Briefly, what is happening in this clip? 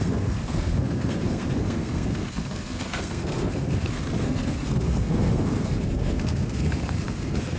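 Wind buffeting the microphone, a steady heavy noise, with faint short scratches scattered through it.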